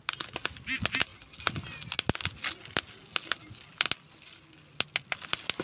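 Small bubble wrap bubbles popped between the fingers: a quick, irregular run of sharp pops with the plastic crinkling and squeaking in between.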